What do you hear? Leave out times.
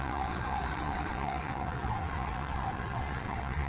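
Emergency vehicle siren in fast yelp mode.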